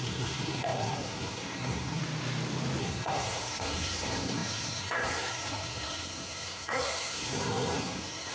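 Cubed potatoes and ground spices sizzling in hot oil in a non-stick wok, stirred with a wooden spoon that scrapes and knocks against the pan a few times, about one, three, five and seven seconds in. This is the spices being fried into the potatoes before the aubergine goes in.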